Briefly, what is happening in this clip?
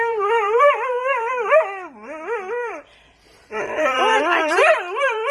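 Dog vocalising in a long, wavering howl-like whine.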